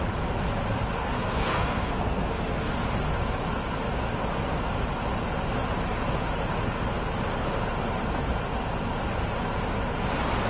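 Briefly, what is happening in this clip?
Hurricane-force wind and driving rain on a moving car, heard from inside the cabin along with tyres on the wet road.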